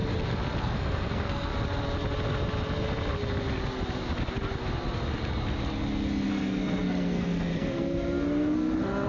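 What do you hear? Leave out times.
600cc superstock sportbike engine at racing speed, heard from on board over heavy wind rush. Its pitch climbs and drops sharply again and again as it shifts through the gears, with quick blips on the way down into corners.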